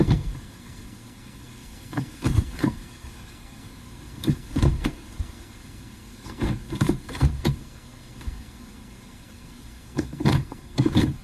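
Six-speed manual gear lever with a short-throw shifter being moved from gear to gear: sharp clicks and clunks as the lever snaps into each gate, in about five separate groups a couple of seconds apart.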